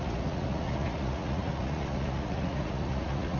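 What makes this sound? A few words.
engine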